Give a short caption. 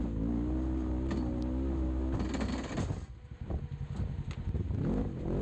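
Polaris RZR XP900 side-by-side's twin-cylinder engine revving up and down in repeated bursts as it is driven hard over rough ground.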